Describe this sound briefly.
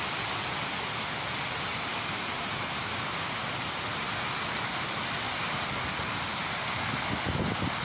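Steady rushing of water spilling over a large stone fountain's rim.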